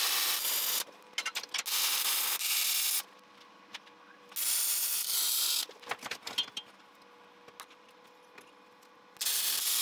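Wire-feed (MIG) welder running short welds on a steel tube frame: four bursts of steady arc crackle, each about a second long, with quieter pauses and a few short clicks between them.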